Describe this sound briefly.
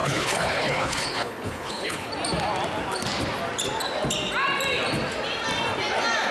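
Live girls' basketball game in a gym: a basketball dribbled on the hardwood floor with repeated knocks, sneakers squeaking, and players and spectators calling out, all echoing in the hall.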